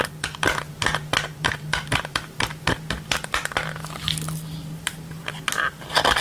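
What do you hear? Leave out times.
Plastic spatula scraping and chipping pressed highlighter powder out of its plastic compact pan.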